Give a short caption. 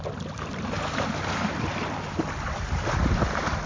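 Water splashing and sloshing in shallow lake water as a man wades quickly through it with a puppy paddling at his legs, a run of irregular small splashes.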